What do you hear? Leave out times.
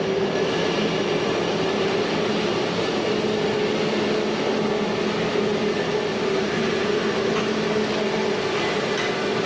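Airbus A321neo's turbofan engines running steadily after start-up: an even jet whine with several held tones over a broad rushing hiss.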